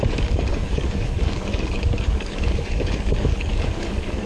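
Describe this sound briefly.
Wind rumbling on the microphone and road noise from a moving bicycle, with scattered small knocks and rattles.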